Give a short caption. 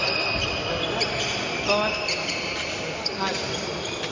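Fencers' footwork on the piste: shoes stamping and squeaking on the hard floor in short irregular knocks and squeals. A murmur of voices echoes through the large hall.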